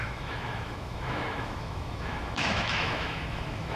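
A single sharp crack about two and a half seconds in, echoing briefly in a large indoor hall, over low background noise.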